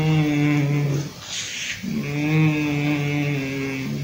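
A man humming two long, level low notes: the first about a second long, the second nearly two seconds, with an audible breath between.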